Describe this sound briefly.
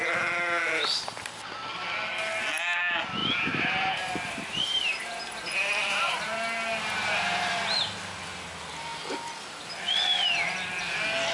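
A large flock of sheep bleating, many overlapping quavering calls one after another, some high and some low.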